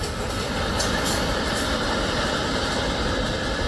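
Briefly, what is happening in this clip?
Manifest freight train's cars rolling past close by: a steady rumble of steel wheels on rail with high-pitched wheel squeal.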